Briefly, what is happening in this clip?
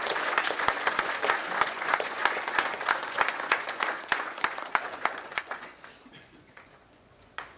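A roomful of people applauding: dense clapping that starts at once.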